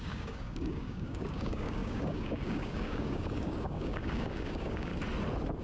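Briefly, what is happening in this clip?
Wind buffeting the microphone during a fast mountain bike descent, over the steady rumble of tyres rolling on a dirt trail, with occasional short knocks and rattles from the bike.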